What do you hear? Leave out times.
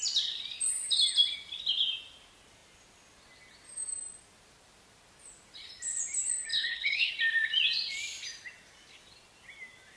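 Songbird singing.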